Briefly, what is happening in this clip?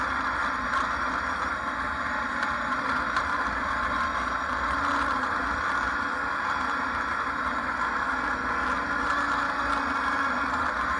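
Lawn mower engine running steadily while mowing.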